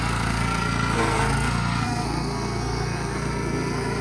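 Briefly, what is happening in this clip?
Cub Cadet riding lawn mower's engine running steadily while the mower is driven along.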